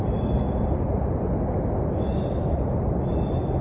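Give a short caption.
Steady high-pitched drone of a summer insect chorus.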